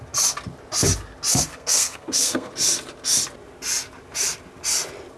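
Trigger spray bottle squirting bleach spray in short hissing bursts, about two a second, with a couple of soft knocks about a second in.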